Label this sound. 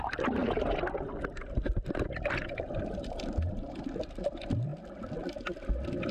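water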